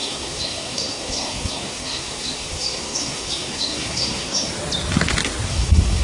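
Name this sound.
bird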